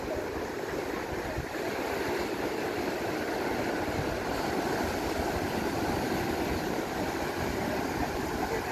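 Pacific Ocean surf breaking and washing in foam over rocks and sand: a steady rushing wash that swells a little in the middle.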